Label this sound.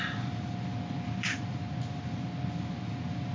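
breathing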